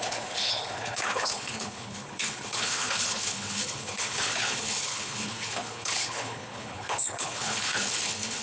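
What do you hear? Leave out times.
A spatula stirring rice as it fries in butter in a kadhai, scraping and clinking against the pan over a faint steady sizzle.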